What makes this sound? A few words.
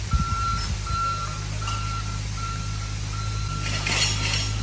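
backup alarm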